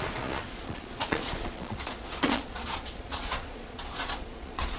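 Irregular light clicks and taps, a couple a second, with a faint steady hum coming in during the second half.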